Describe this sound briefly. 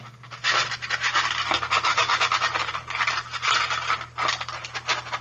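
Staples rattling: a few scattered clicks.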